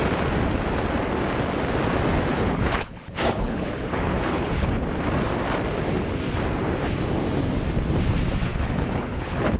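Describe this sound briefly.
Freefall wind rushing over a body-mounted camera's microphone.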